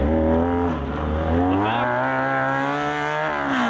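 Mini pulling tractor's engine revving as it is driven on gravel: the revs rise briefly and drop, then climb again and hold high for about a second and a half before falling off near the end.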